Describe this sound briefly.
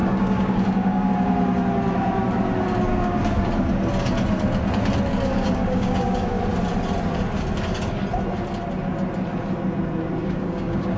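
Leyland Lynx II single-decker bus driving along, heard from inside the passenger saloon: the engine runs steadily with a whine that slowly rises and falls in pitch.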